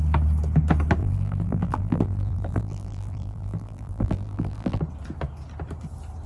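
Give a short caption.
Goat kids' small hooves tapping and clattering on an upturned plastic pot and a plastic tub as they hop and climb.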